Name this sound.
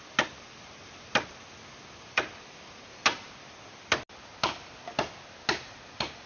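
wood chopping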